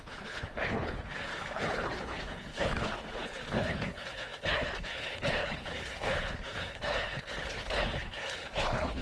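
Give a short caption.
A mountain biker breathing hard and rhythmically under race effort, mixed with wind on the microphone and the bike's rattle over the trail.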